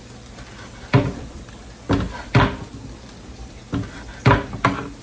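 Kitchen knife chopping ham on a cutting board: six sharp knocks at uneven spacing, each with a short ring.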